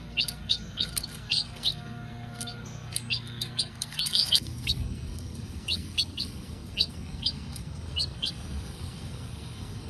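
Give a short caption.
Baby chicks peeping.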